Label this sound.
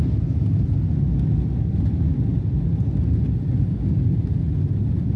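vehicle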